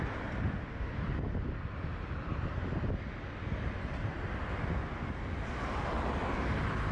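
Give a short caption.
Road traffic on a wide city avenue: a steady rumble of cars with several vehicles passing, each swelling and fading away.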